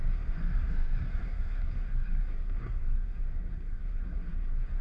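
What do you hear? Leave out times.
Wind rushing over the microphone of a camera riding on a small aircraft in flight: a steady rumbling roar with a constant, even drone above it.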